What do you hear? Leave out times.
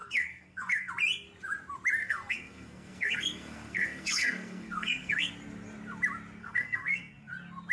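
Caged pitohui (cucak emas papua) calling loudly and without pause.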